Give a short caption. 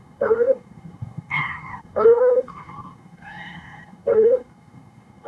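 Young kittens meowing over and over, about eight short calls in a row, some sliding up and down in pitch. These are kittens calling for their mother.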